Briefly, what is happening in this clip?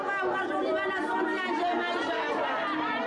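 Many women's voices overlapping in a crowded room, one of them amplified through a handheld microphone. The sound is loud and continuous, with no pauses.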